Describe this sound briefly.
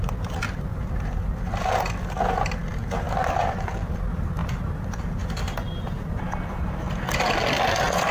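Plastic clicks, knocks and scrapes of a toy remote-control ATV being handled on a wooden table, with a few short rattling bursts.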